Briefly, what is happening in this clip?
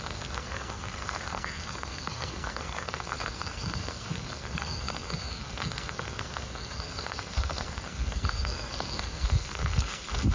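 Rain pattering on pond water.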